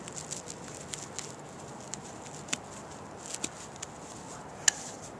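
Fingers rummaging through grass and loose soil in a small dug hole, searching for more coins, making soft rustling with scattered small crackles and clicks. One sharper click comes a little after four and a half seconds in.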